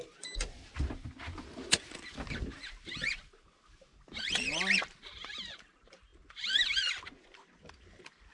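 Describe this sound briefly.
Jacket fabric rubbing on the microphone and knocks from handling the rod during a fish fight.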